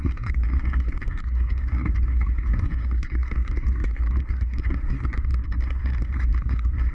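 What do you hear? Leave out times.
Mountain bike riding fast on a dirt forest trail.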